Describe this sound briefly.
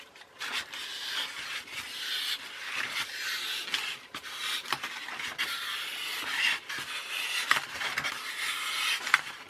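Snap-off craft knife cutting around the centre of a polystyrene foam plate.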